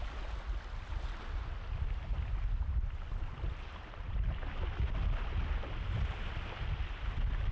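Wind buffeting the microphone with a steady low rumble, over small waves washing onto a sandy lakeshore.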